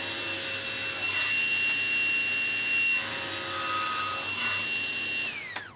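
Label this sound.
table saw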